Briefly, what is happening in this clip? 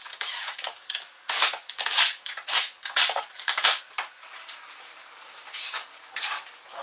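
Irregular bunches of sharp clicks and light knocks as a one-handed bar clamp is worked and plywood parts are handled and set down on a plywood bench.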